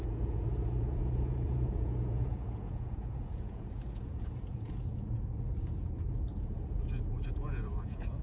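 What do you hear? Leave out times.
Car driving, heard from inside the cabin.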